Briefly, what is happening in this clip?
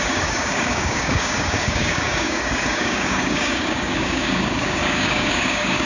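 Medical helicopter with a fenestron tail rotor running on the ground, its turbine engines and main rotor giving a loud, steady, dense noise.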